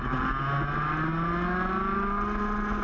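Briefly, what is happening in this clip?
Two-stroke racing kart engine heard from on board at racing speed.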